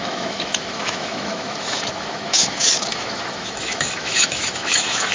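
A metal spoon stirring ketchup into a thick mayonnaise-and-horseradish sauce in a bowl: faint, scattered scrapes and clicks of the spoon against the bowl.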